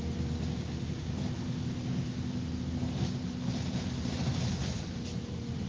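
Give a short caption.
Wright StreetLite Max micro-hybrid bus's diesel engine and gearbox heard from inside the saloon as the bus accelerates.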